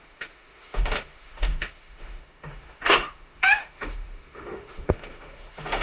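Footsteps and knocks on wooden boards, and a heavy wooden door being opened, with two short squeaky creaks from its hinges around the middle and a sharp latch click near the end.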